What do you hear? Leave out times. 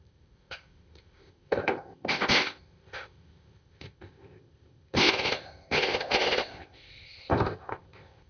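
Hammer striking a steel gearbox shaft clamped in a bench vise: scattered single blows.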